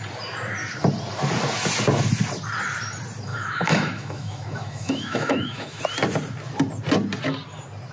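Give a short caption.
Scattered light knocks and bumps on a hollow plastic children's play set as a toddler climbs on it and handles it, irregular and separate.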